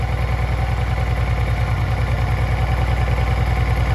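Honda PC800's liquid-cooled 800 cc V-twin engine idling steadily, its exhaust pulsing evenly.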